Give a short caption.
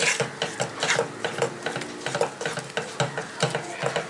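Kitchenware clattering in a stainless steel pan: a glass bowl knocks against the pan as grated coconut is emptied into jaggery syrup, and a wooden spatula stirs and scrapes the coconut mixture. Irregular clusters of taps and knocks.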